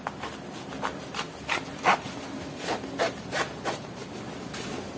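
Plastic skirt boning being pushed through a fabric casing, with the fabric rubbing and rustling along it in short, irregular scraping strokes.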